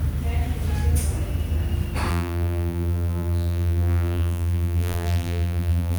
Homerton Hospital, Clapton, London, UK - Waiting for a blood test, Homerton Hospital
Usually when I go to this hospital for a blood test it is full of people waiting. Today was amazingly quiet, only 3 others. Even the nurse remarked on nobody being there. The piercing bleeps were just as loud though and it's remarkable how much low frequency sound is present in hospitals.
Greater London, England, United Kingdom, 24 October 2019